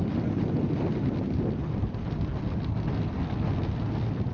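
Wind rushing over the microphone of a rider on a moving Intamin mega coaster, with the train's rumble underneath: a steady, loud rushing noise.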